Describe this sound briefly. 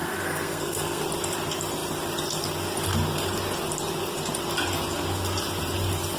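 Hot oil sizzling and bubbling as potato bondas deep-fry.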